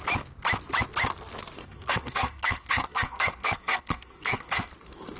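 Airsoft gun firing single shots, each a sharp crack with a short ringing tone. A few spaced shots come first, then a quick string of about a dozen at three to four a second that stops about a second before the end.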